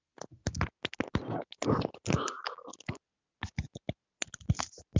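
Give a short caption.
Computer keyboard keystrokes, a run of irregular sharp clicks as a short phrase is typed.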